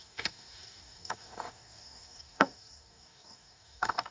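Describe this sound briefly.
Crossbow being handled and shot: scattered clicks and snaps, and a few loud sharp cracks of shots and bolts striking a carbon fiber plate.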